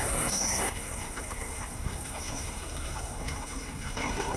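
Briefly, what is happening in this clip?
Birds singing over quiet outdoor ambience.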